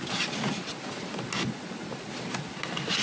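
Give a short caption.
Plastic clicks and light knocks from a Lenovo IdeaPad Y500's GN36 Ultrabay graphics module being handled and slid into the laptop's bay: several sharp clicks scattered through.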